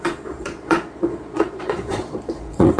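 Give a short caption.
Handling noises from a CNY computerised embroidery machine as it is worked on by hand.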